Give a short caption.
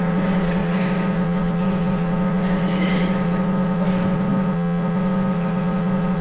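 Loud, steady electrical mains hum with a stack of overtones on the recording, with faint scattered rustles and knocks underneath.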